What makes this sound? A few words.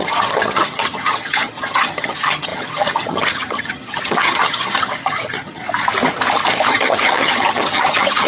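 dog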